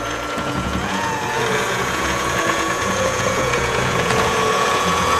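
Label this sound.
blender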